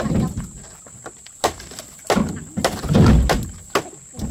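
A series of irregular knocks and thuds, several over a few seconds, heaviest about three seconds in.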